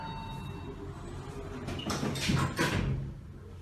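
Richmond traction elevator's sliding doors closing, a rumbling slide with a knock about two seconds in, after a steady tone dies away early on.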